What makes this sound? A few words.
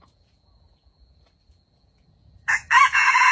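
rooster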